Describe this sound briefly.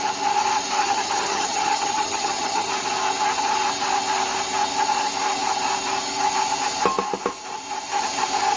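KitchenAid stand mixer running, its flat beater churning thick oatmeal cookie dough in a stainless steel bowl as ground oats are beaten into the creamed butter, sugar and egg. A steady motor whine with fast, even knocking from the beater.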